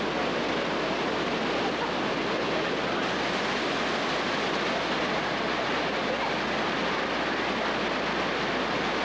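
Waterfall and white-water river rapids rushing steadily: an even hiss of falling water with no breaks.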